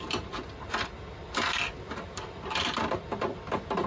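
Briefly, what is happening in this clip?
Irregular metallic clicks, clinks and scrapes of a screwdriver working at a screw and knocking against the metal parts inside a table saw's blade housing, in uneven clusters.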